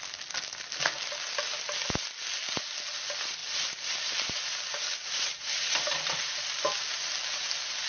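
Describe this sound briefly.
Fried rice with sausage and egg sizzling in oil in a frying pan as it is stirred and turned with a wooden spatula. Occasional sharp knocks of the spatula against the pan break through the steady hiss. The rice is being fried until dry and loose.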